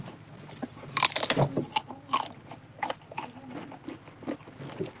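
Fresh tamarind pods being eaten: crisp crunches, loudest in a cluster about a second in, then scattered smaller crunches as the mouthful is chewed.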